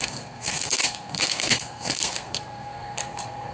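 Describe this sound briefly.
Thin clear plastic bags of diamond-painting drills crinkling as a strip of them is handled and turned over.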